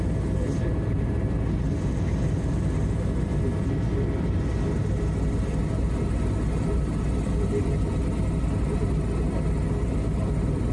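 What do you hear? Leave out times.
Tour helicopter in steady cruise, heard from inside the cabin: a constant low rumble of engine and rotor, unchanging throughout.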